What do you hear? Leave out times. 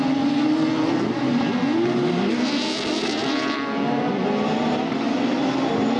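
Several 1600 cc autocross buggies racing together on a dirt track, their engines overlapping and revving up and down as they accelerate and lift for the corners.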